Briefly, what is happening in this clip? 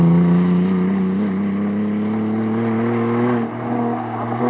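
BMW E36 saloon's engine revving hard, its pitch climbing and dropping with throttle and gear changes, with tyre squeal as the car slides.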